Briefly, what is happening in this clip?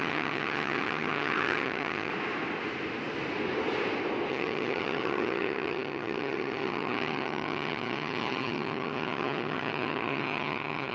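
Jet airliner's engines running loud as it passes.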